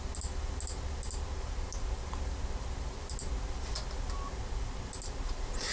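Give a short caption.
Computer mouse clicking, a scattering of single and paired clicks, over a steady low hum.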